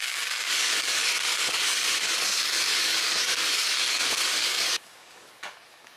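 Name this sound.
frying meat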